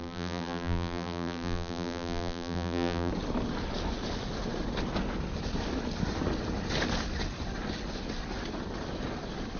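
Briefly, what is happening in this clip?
Mountain bike ridden along a wet, muddy dirt trail.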